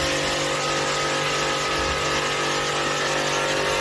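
Steady whir and hum of an electric fan motor running, with an even buzz that does not change.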